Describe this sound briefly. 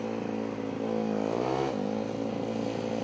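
Small minibike engine running under a child rider.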